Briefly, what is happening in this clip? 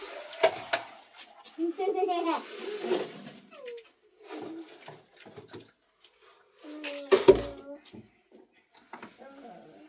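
Voices talking at intervals, with a handful of short knocks and clatters in between.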